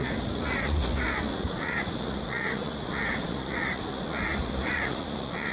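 A crow cawing over and over in an even series, about ten short caws in six seconds. A steady high-pitched buzz runs beneath it.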